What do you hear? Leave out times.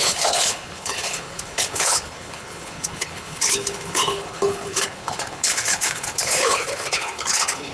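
Stainless steel mess kit bowls, cups and pot clinking and knocking as they are handled, nested and set down on a wooden table: a run of short metallic clinks, some with a brief ring.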